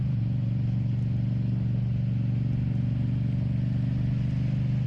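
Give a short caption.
Yamaha MT-07's parallel-twin engine running under way, with wind and road noise.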